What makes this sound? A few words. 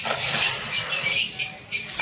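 bird seed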